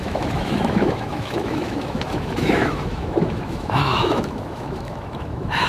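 Sea water splashing and sloshing against the tube of an inflatable boat as a snorkeler swims up alongside, with a few louder splashes.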